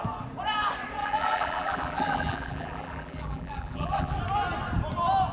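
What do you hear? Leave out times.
Raised voices of footballers shouting and calling to each other during play, unintelligible, in a string of short high calls.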